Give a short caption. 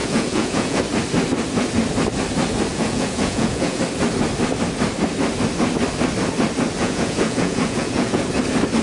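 Steam locomotive running with its train: a loud, steady mix of noise with a fast, even pulse.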